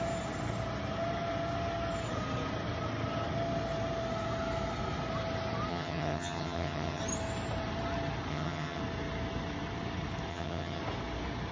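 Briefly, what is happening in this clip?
Boat engine running steadily, with a constant whine over a rumbling wash of noise.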